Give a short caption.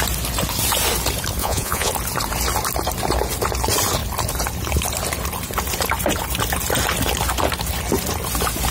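Puppies chewing and crunching dry kibble from a metal tray, with many scattered clicks and knocks as pellets and muzzles hit the tray.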